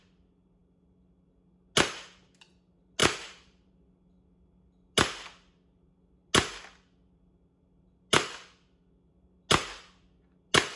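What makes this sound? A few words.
airsoft pistol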